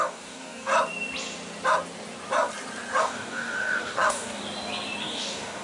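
A dog barks six times at uneven intervals over a faint steady hum.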